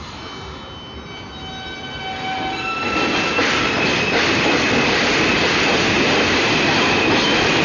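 R160A subway train starting off and accelerating past: a set of whining tones steps up in pitch over the first three seconds as it gets moving. The sound then swells into the loud, steady run of wheels on rail with a high squeal.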